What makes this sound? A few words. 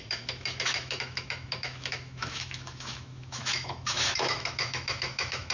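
metal rattling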